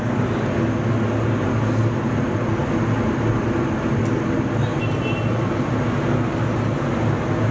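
Steady hum and rumble of commercial kitchen equipment, even throughout with a strong low drone.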